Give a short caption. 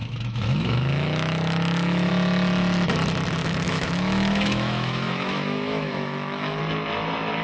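Mid-1960s Chevy II Nova drag car's engine running steadily on the starting line.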